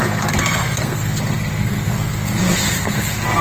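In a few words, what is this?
chicken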